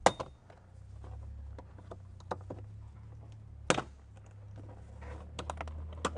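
Plastic kick-panel trim on a Ford Bronco being pulled off, its retaining clips popping loose with sharp clicks: a loud one just after the start, another about four seconds in, and a quick run of smaller clicks near the end. A steady low hum sits underneath.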